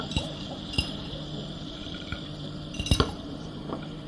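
A few light clinks of a metal spoon against a small glass jar and a china plate, the loudest about three seconds in, over a steady low hum.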